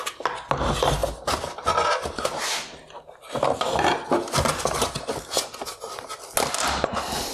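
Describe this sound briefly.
A screwdriver prying and scraping against the plastic mounts of a BMW X7 LED headlight's inner LED projector, with many irregular clicks, clacks and rattles of plastic and metal as the bracket is worked loose and popped off.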